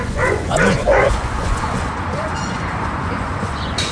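A dog barking faintly, three short barks within the first second and a half.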